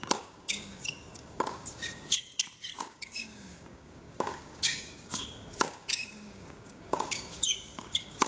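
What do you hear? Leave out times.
Tennis rally on a hard court.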